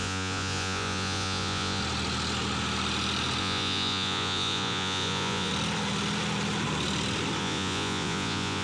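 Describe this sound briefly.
Sonalika 50 hp tractor's diesel engine running under load, driving a rotary tiller through a wet, weed-covered field.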